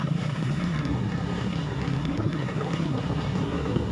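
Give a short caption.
Small four-stroke underbone motorcycle engine running steadily while riding on a dirt road, its pitch rising and falling a little with the throttle, with a few knocks and rattles from bumps.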